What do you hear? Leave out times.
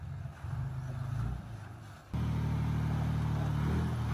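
Bulldozer's heavy diesel engine working, its pitch and loudness rising and falling as it takes load.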